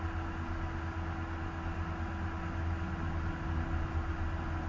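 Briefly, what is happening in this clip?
Steady low background hum with a faint constant tone, the microphone's room noise while nothing is said.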